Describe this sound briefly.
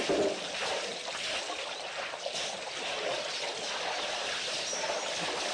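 Water splashing and trickling as African elephants drink at a waterhole, dipping their trunks into the water; a steady wash of sound with no single sharp event.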